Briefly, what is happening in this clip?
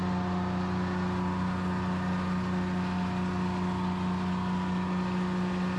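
A 1953 Detroit Diesel two-stroke power unit running a 1940s Corley sawmill, holding a steady speed with no change in pitch, so the saw is not cutting.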